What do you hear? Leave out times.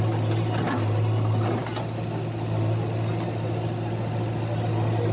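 JCB backhoe loader's diesel engine running steadily while its bucket digs through brick rubble.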